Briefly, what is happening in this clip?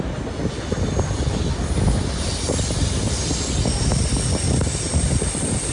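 Passenger carriage wheels rumbling and clattering over the rails, heard from an open carriage window.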